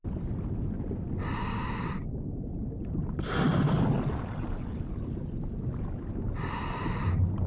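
Scuba diver breathing through a regulator underwater, starting after half a second of silence: two inhalations hiss through the regulator about five seconds apart, with a loud rush of exhaled bubbles between them.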